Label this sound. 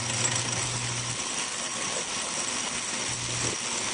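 metal lathe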